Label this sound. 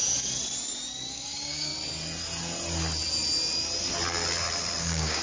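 RC helicopter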